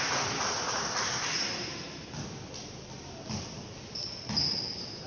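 Sounds of a basketball game in a large, echoing gym. A broad wash of background noise fills the first couple of seconds, then it goes quieter, with a few dull thumps and short, high-pitched sneaker squeaks on the court floor in the last second or so.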